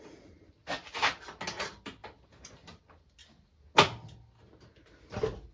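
Metal clatter and knocks of a chrome tubular rear rack being handled and fitted onto a minibike's rear frame, with one sharp clank about four seconds in that rings briefly, and two more knocks near the end.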